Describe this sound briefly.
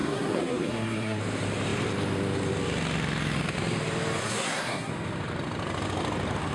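A long column of motorcycles riding past one after another, their engines running in a continuous, overlapping drone.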